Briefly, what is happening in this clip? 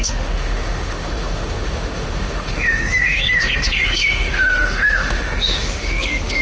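Songbirds singing in a garden.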